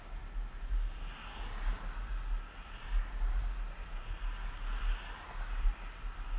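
Wind buffeting the microphone of a moving body-worn camera, an uneven low rumble, over a rushing hiss of wheels rolling on an asphalt path. The hiss swells about every two seconds.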